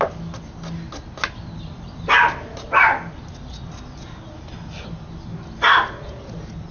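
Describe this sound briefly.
Sharp clicks and knocks of a desktop computer's plastic fan shroud, retention bracket and aluminium heatsink being handled and pulled apart.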